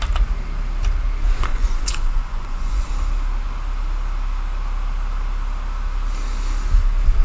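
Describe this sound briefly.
Typing on a computer keyboard.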